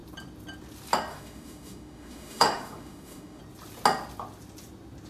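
Glass mixing bowl knocking against the countertop three times, about a second and a half apart, while raw ground turkey is mixed in it by hand, with a few light ringing clinks before the first knock.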